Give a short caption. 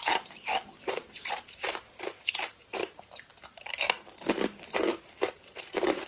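Hard ice cubes crunched between the teeth.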